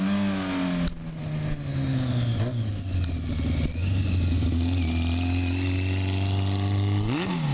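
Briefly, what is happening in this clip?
Yamaha XJ650 Seca's inline-four engine accelerating through the gears as it approaches, rising in pitch with a drop at a gear change, growing louder.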